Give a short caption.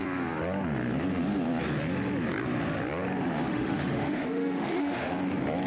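Several 500 cc motocross bike engines revving at once, their pitch rising and falling over and over as the riders open and close the throttle.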